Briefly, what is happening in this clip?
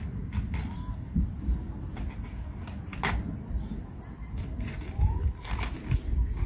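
A small bird chirping several times in short, quick notes that fall in pitch, over low rumbling and a few sharp clicks and taps.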